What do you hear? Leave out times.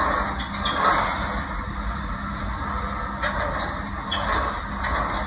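Scuffling, rubbing and squeaks of bodies moving against each other and a gym mat during grappling, over a steady hum.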